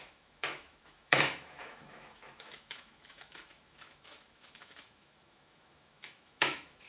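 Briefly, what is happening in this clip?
Handling noises from a cardboard box and a camera shoulder strap: rustles, taps and knocks as the strap and its camera mount are lifted and set down on a wooden table.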